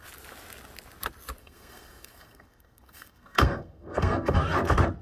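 Polaris ATV engine cranked by its electric starter in freezing cold. A couple of faint clicks come first, and the starter kicks in about three and a half seconds in. The frozen engine does not catch.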